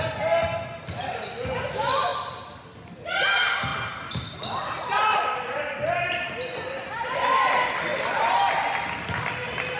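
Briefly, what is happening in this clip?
Basketball bouncing on a hardwood gym floor during play, with players' and spectators' shouts echoing in a large gym.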